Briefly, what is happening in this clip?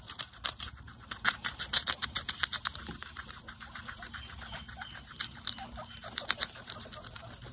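A guinea pig chewing crisp lettuce leaves close up: rapid crunching clicks that come in bursts with short pauses between.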